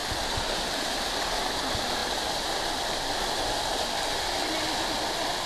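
Water fountain splashing steadily as a curtain of water pours over the rim of its bowl into the basin below.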